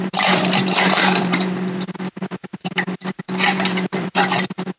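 Foil wrapper of a Rookie Anthology hockey card pack crinkling and tearing as it is opened and the cards are pulled out, in two spells of rustling over a steady low hum.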